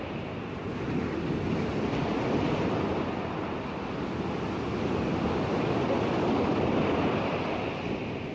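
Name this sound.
water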